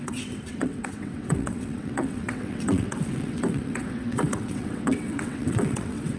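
Table tennis ball being hit back and forth in a long rally, chopped defensive returns against attacking strokes. It makes a steady run of sharp clicks of ball on bat and table, two or three a second.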